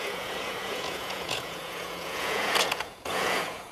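Electric hand mixer running with its beaters in a stainless steel bowl, mixing a dough of egg and flour: a steady motor hum with a few light knocks, cutting off just before the end.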